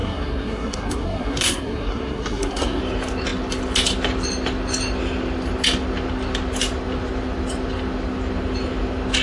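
Scattered small clicks and knocks of plastic parts on a laser printer fuser unit as its pressure roller and clips are worked loose by hand, over a steady low hum.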